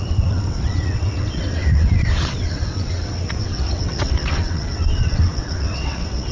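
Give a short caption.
Garden ambience: insects droning in a steady high pitch while small birds chirp over and over, above a low rumble.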